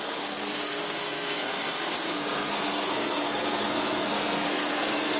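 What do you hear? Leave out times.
PE film bag pelletizing machine running, a steady, even mechanical noise with a few faint steady hum tones beneath it.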